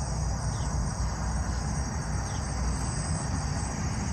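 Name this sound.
crickets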